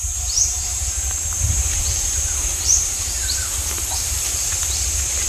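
A steady high-pitched insect drone with a few short, rising bird chirps, the clearest about half a second in and around two and a half seconds in, over a low rumble.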